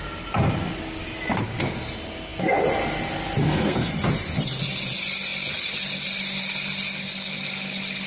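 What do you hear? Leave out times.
Automatic edge-turning and deburring machine working metal pressure-cooker bodies: a series of clanks and knocks.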